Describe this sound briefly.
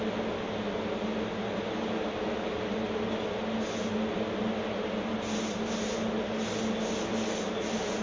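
HVLP paint spray gun in use: a steady motor hum from its air supply, with many short hisses of spray as the trigger is pulled on and off.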